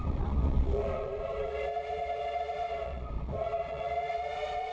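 Steam locomotive's whistle sounding several notes at once, in two long blasts with a brief break between them, over the low rumble of the moving train.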